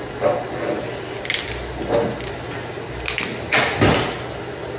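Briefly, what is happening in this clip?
Cooked blue crab being cracked and pulled apart by hand: a string of irregular shell cracks and snaps with wet pulling sounds.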